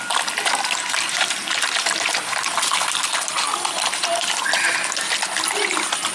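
Several dogs eating rice from a metal tray, chewing and lapping in quick, irregular smacks and clicks.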